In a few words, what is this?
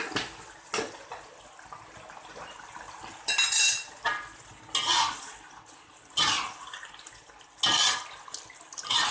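spatula and wok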